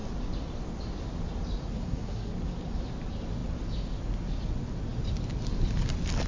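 Steady low outdoor rumble with faint bird chirps now and then, and a few short clicks near the end.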